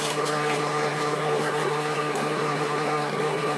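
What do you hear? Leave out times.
Induction cooktop humming steadily while a wooden spatula stirs drumstick pieces in a nonstick pan.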